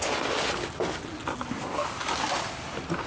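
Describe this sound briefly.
Crinkly paper gift wrapping being handled around a package, rustling and crackling on and off.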